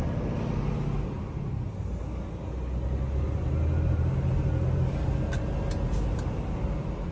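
Semi-truck driving along a wet, slushy highway: a steady low engine and road rumble, with a few faint clicks about three-quarters of the way through.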